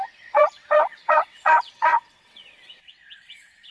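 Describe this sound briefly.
Songbirds chirping and singing.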